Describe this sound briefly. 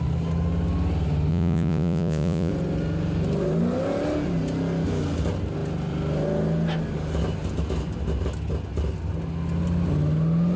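Car engine heard from inside the cabin, revving up and dropping back over and over during a drift run.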